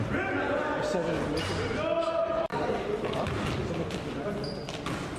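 Basketball being dribbled on a gym floor, with short high sneaker squeaks near the end, over players' voices in a large echoing gym.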